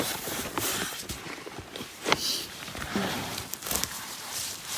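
Footsteps and rustling through vegetation, with scattered sharp snaps and crackles of twigs and brush.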